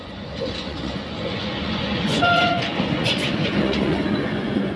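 SM42 diesel shunting locomotive passing close by, its engine running with a steady low hum and growing louder, with wheel-on-rail clicks. A short high tone sounds about halfway through.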